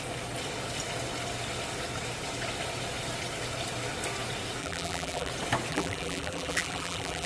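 Steady background hiss, like running water or moving air, with a couple of faint clicks about five and a half and six and a half seconds in.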